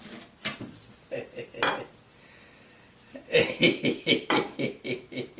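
Thin wooden strips clattering and knocking against the metal top of a table saw as they are handled and stood upright, with a few sharp knocks and a busier run of light clatter in the second half.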